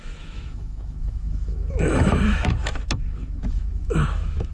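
Handling noise in a kayak: a rustling burst with several sharp knocks about two seconds in, over a steady low wind rumble on the microphone.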